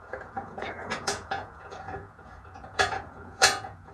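Screwdriver and small slotted aiming screws clinking against the metal headlight housing and reflector as the screws are started and tightened: a handful of sharp metallic clicks, the loudest about three and a half seconds in.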